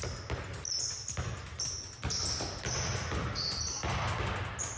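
A basketball being dribbled hard on an indoor gym court, the bounces coming at an uneven pace during a one-on-one drive, with short high squeaks from sneakers on the floor.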